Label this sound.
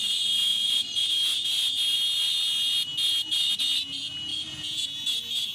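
motorcycles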